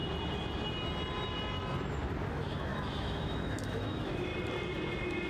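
Steady outdoor traffic noise: a continuous low rumble with no break.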